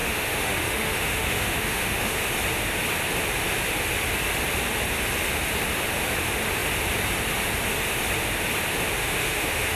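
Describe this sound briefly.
Water pouring from the square concrete spouts of a large fountain and splashing into its pool: a steady rush of falling water that holds the same level throughout.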